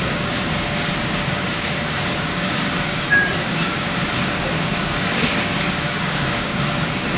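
Steady hum and hiss of ventilation or air-conditioning noise, with one soft knock near the middle.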